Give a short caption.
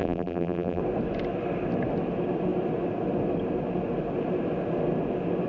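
A road vehicle driving at a steady speed.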